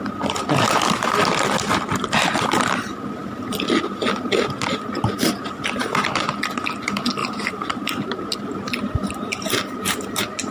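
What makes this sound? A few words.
chewing chips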